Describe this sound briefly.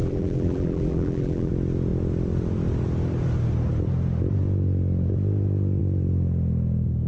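Yamaha MT-15's single-cylinder engine through an Akrapovic aftermarket exhaust, ridden on the road.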